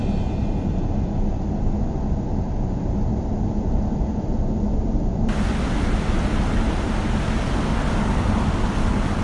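Wind buffeting the microphone, a low steady rumble. A little over halfway through, a steady full-range rush of fast-flowing river water joins it.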